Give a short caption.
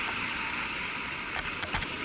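Muffled road noise from a bicycle ride in city traffic, heard through an action camera's waterproof housing: passing cars and vans.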